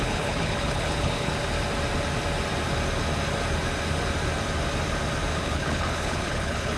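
A parked SUV's engine idling steadily, a continuous low hum under an even hiss.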